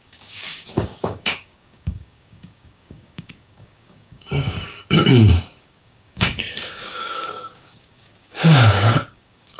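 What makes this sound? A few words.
human voice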